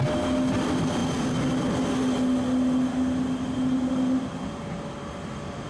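Intercity train pulling out of the station, its running noise carrying a steady low hum that stops about four seconds in, after which the train noise goes on more quietly.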